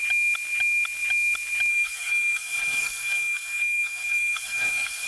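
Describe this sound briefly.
NOAA 19 weather satellite's APT picture signal at 137.1 MHz, received on an RTL-SDR and played as demodulated audio.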